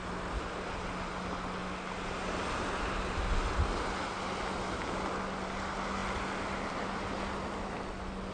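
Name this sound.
ocean waves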